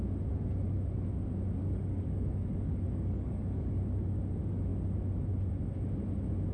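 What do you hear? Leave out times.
Steady drone of a Cessna Caravan's single PT6A turboprop engine and propeller, heard inside the cabin in flight.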